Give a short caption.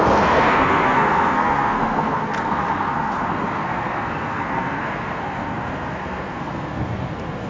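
Creek water rushing steadily over and below a low dam.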